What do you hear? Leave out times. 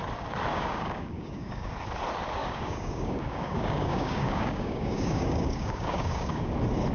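Wind buffeting a skier's camera microphone during a fast downhill run, with the skis hissing and scraping over the packed snow in swells as they carve each turn.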